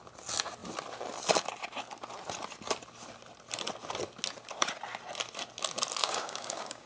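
A cardboard cookie box being opened by hand, its paper liner and a foil-wrapped cookie packet crinkling as they are pulled out: irregular crackling with sharp snaps, starting just after the beginning.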